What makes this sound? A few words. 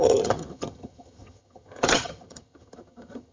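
plastic cover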